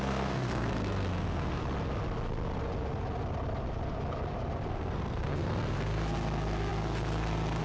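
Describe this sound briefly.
Harley-Davidson Sportster 1200's air-cooled V-twin engine under way.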